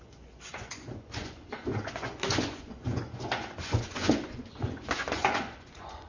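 A bare Ford 6.4 L Powerstroke V8 diesel engine block being rocked and tipped over on a wooden pallet by hand. Irregular knocks, creaks and scrapes against the wood, mixed with strained grunting from the effort.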